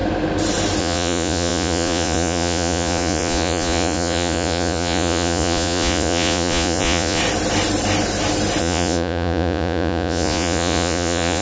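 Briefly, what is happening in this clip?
Small gravity-feed spray gun hissing as it lays the blue colour coat, the trigger released briefly many times.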